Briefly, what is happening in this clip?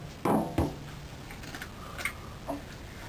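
Plastic bath-toy cups being banged by babies.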